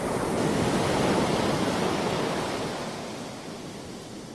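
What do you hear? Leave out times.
Surf breaking and washing up on a pebble beach.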